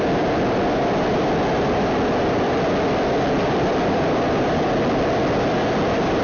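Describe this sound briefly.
Concrete pole spinning machine running, with steel pole moulds turning on their support wheels: a loud, steady noise that does not let up.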